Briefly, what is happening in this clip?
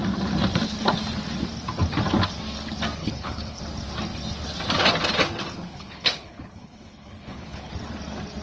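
JCB crawler excavator's diesel engine running steadily under load while the bucket digs into a hillside, with repeated knocks and clanks of rock and soil striking the bucket and tumbling down.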